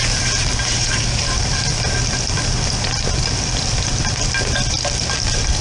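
Chopped garlic sizzling in avocado oil in a nonstick frying pan, stirred with a slotted spatula that makes small scraping ticks against the pan.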